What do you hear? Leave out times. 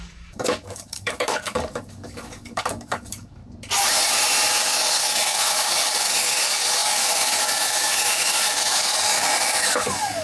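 Clicks and knocks as a board is clamped to a workbench with quick-grip bar clamps.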